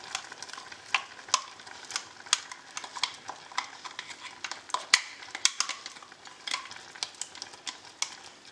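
Thick ground coconut-and-dal paste being scraped out of a steel mixer jar into a steel pot, with irregular sharp metal clicks and scrapes about once or twice a second. Under them, the faint steady hiss of jaggery syrup bubbling in the pot.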